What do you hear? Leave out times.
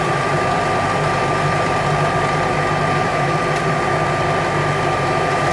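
Vintage General Electric HD-21 bonnet hair dryer running, its fan motor blowing air into the inflated plastic bonnet with a steady hum and a high whine.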